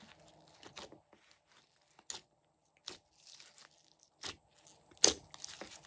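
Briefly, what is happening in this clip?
Hands squishing and kneading glossy slime mixed with soft clay pieces, giving irregular sharp pops and clicks.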